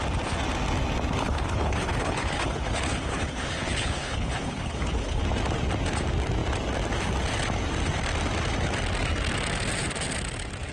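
Wind rushing over the microphone, with road and tyre noise, on an Ather 450X electric scooter ridden at about 80 km/h; the rush drops a little near the end as the speed eases off.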